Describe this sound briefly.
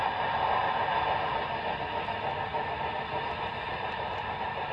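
A model steam locomotive and its freight cars running on model railroad track: a steady mix of motor hum and wheel clatter on the rails, growing a little louder and softer as the train moves along.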